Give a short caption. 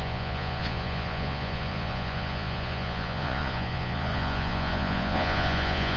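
Kubota three-cylinder diesel engine of a compact loader tractor running steadily.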